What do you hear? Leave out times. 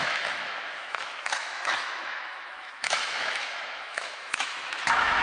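Ice hockey sticks striking pucks in repeated shots from a standing position.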